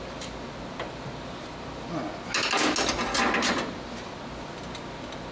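Metal hand tools clicking and rattling against the ignition coil's terminal and nut, a burst of rapid clicks lasting about a second, about two and a half seconds in.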